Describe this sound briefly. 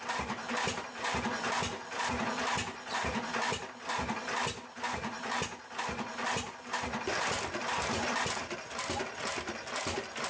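7 hp Waterloo Boy Type K hit-and-miss stationary gas engine running.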